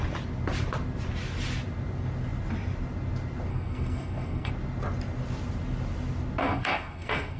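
Decor pieces and a tray being lifted and set down on a glass-topped coffee table as a fur rug is pulled off it: light scattered clicks and rustles, with one sharper clack about seven seconds in. A steady low hum runs underneath.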